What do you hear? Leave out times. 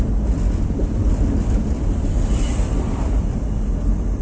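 Steady engine and road noise of a moving car heard from inside the cabin, mostly a low rumble.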